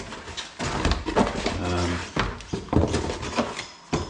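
Sonar-kit parts (brackets and packaging) being handled and unpacked: rustling and clattering with knocks, and a short low hum about one and a half seconds in.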